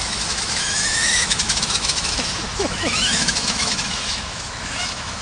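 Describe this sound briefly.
The small electric drive motor of a remote-control toy pumpkin whines in short bursts, each rising in pitch as it speeds up.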